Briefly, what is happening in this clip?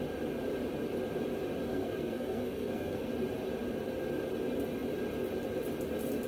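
Steady rushing air noise from shop air equipment running without a break while rags and filings are forced out of a brake-cleaner-soaked rear axle tube, with a faint high steady tone.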